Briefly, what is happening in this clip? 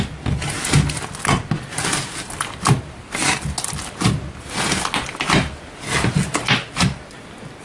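Hands mixing, stretching and squishing slime, making dense, irregular sticky crackles and pops.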